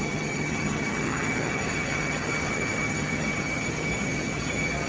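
A machine running steadily: an even rushing noise with a constant thin high whine over it.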